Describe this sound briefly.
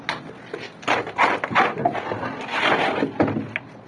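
Wet gypsum plaster being spread and scraped onto a wall with a plasterer's trowel: irregular scraping strokes mixed with short knocks.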